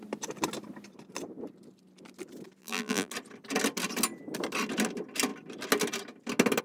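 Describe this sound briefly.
Handling at the open back of a GAZ-69.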